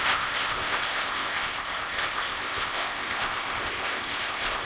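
Steady hissing, rattling noise of wooden thread-winding wheels turning in a textile workshop.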